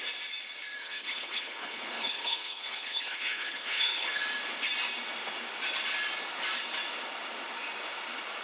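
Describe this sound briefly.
A Class 390 Pendolino electric train runs past with its wheels squealing.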